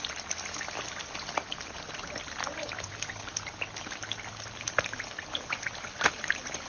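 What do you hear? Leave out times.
Eggs frying in hot oil in a pan: a steady sizzle with frequent sharp pops and crackles, a few of them louder.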